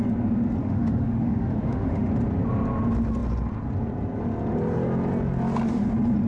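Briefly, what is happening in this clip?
The 2014 Jaguar XKR's supercharged 5.0-litre V8 heard from inside the cabin, driven hard on track: a steady loud drone.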